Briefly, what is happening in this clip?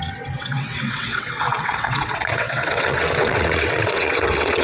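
Hot milky chai poured in a thin stream into a porcelain teacup, splashing and frothing as the cup fills.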